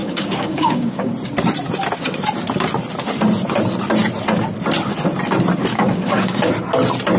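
Puppies' paws and claws clattering on a raised floor of bamboo poles as they move about: quick, uneven clicks and knocks with the bamboo rattling.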